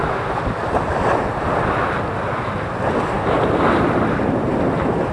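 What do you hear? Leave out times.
Waves washing and splashing against the foot of a concrete seawall, with wind buffeting the microphone.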